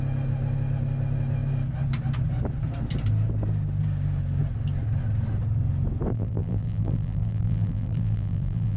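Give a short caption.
Classic Mini's 1380 cc A-series engine running at low revs, heard from inside the cabin, with a steady low note that shifts only slightly. It is punctuated by a few sharp clicks or knocks.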